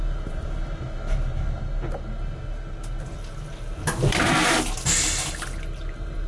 train, toilet drain, Moscow to Voronezh
Toilet drain in a wagon
train, toilet, rail, wagon, railway, drain, passenger-wagon